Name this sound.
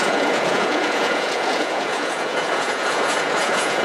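train horn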